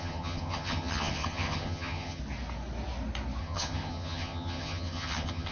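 Origami paper rustling and crinkling faintly as fingers fold and crease it, with scattered sharp ticks, the clearest about three and a half seconds in and again a second and a half later, over a low steady hum.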